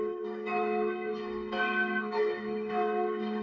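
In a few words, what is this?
church bell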